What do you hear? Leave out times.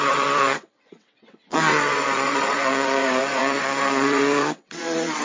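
Power drill boring into a wooden board with a Forstner bit, its motor running with a steady whine in three bursts.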